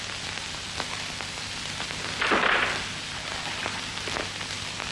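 Hiss and scattered crackles of an old optical film soundtrack over a low steady hum, with one short louder sound about two and a half seconds in.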